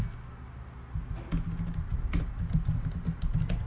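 Typing on a computer keyboard: irregular keystroke clicks, sparse for about the first second, then a quicker run of keys.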